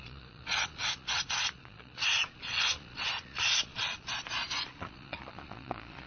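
Short hissing bursts from an aerosol can of brake cleaner, about a dozen in quick succession, sprayed onto an excavator track-tensioner valve to blast dirt out of its grease nipple. A few faint clicks follow as the part is handled.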